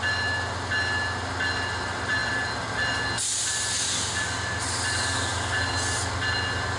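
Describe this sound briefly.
Amtrak diesel locomotive of the Southwest Chief running with a steady engine drone.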